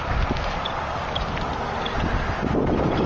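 Wind buffeting the microphone with a low rumble, swelling into a louder rush about two and a half seconds in.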